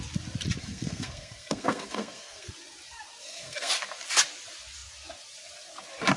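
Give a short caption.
Plastic poultry drinker parts knocking and clicking as a red drinker top is handled and fitted down over a white drinker base.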